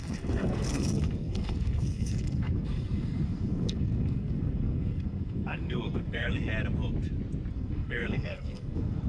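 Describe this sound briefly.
Wind buffeting the microphone as a steady low rumble.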